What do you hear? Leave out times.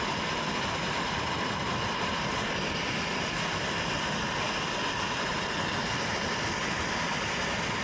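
Primus camping stove burner, fed by a hose from a fuel bottle, burning with a steady, even hiss.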